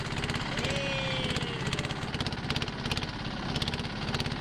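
Engine of a small wooden river boat running steadily under way, a rapid, even pulsing. A single short falling tone is heard about a second in.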